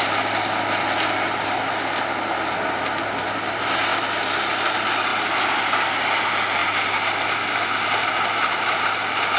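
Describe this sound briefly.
Sugarcane harvester cutting and loading cane, its engine and machinery making a loud, steady din with a constant whine.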